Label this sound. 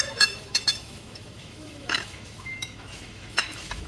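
cutlery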